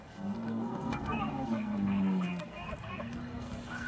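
A bull bellowing in long, low, drawn-out calls: one from about half a second in to past two and a half seconds, then another near the end. Men's voices are heard over it.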